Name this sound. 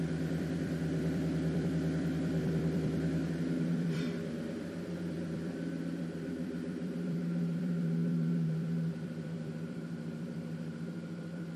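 truck engine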